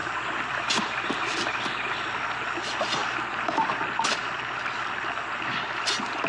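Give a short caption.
Steady rush of flowing creek water, with scattered short splashes and knocks.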